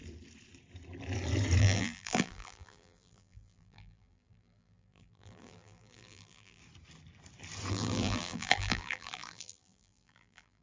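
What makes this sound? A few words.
water splash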